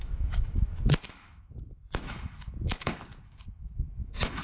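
Shotgun shots at doves: one loud report about a second in, then about four sharper, quieter reports spread over the next few seconds, the louder ones trailing off in a brief echo.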